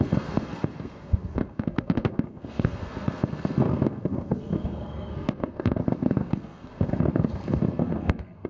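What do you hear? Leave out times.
Aerial fireworks going off in quick succession: a dense run of sharp bangs and pops, with stretches of crackle from glittering bursts coming back several times.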